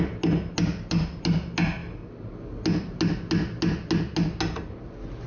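Light hammer tapping a big screwdriver used as a drift against the bottom pad retaining pin of a Brembo six-piston brake caliper, driving the pin out. Two runs of sharp metal taps, about six and then about seven, roughly three a second, with a pause of about a second between.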